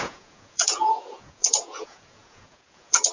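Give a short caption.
Computer mouse clicking, about seven sharp single clicks at irregular intervals.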